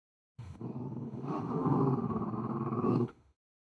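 A dog growling for about three seconds, starting about half a second in, building, then cutting off abruptly.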